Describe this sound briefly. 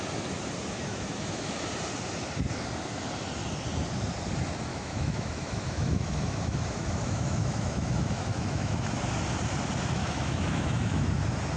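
Sea surf breaking against a rock and along the shore, mixed with wind rushing over the microphone.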